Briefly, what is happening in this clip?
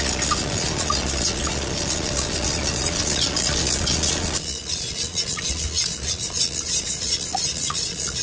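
A utensil stirring and scraping a thin lemon curd mixture of coconut milk and arrowroot starch around a saucepan over medium heat as it starts to thicken.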